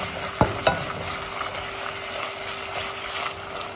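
Minced meat and sliced garlic sizzling as they fry in a non-stick pan, stirred with a wooden spoon that knocks against the pan three times in the first second.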